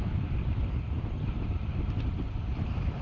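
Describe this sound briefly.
Wind buffeting the microphone of a cyclist riding at speed: a steady low rumble that does not let up.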